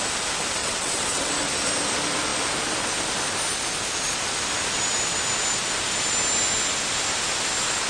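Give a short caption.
Turbomeca Astazou 3N2 gas turbine running: a loud, steady rush of jet noise with a thin high whistle on top.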